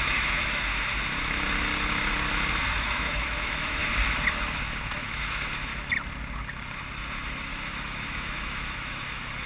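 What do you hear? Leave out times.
Off-road motorcycle running steadily along a gravel road, heavy wind rush over the microphone covering the engine.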